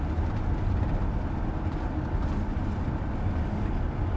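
U-Haul moving truck driving along, its engine and road noise a steady low rumble heard from inside the cab.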